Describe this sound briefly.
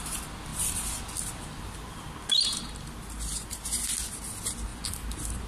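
Plastic handling sounds from a portable thermal label printer and its paper roll: soft clicks, taps and rustles.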